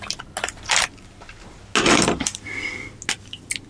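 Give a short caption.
Small clicks, taps and rustles of craft supplies handled on a desk.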